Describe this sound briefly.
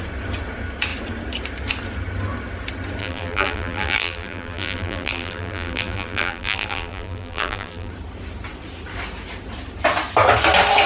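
Dishes and kitchen items being handled and set down: a run of clinks and knocks.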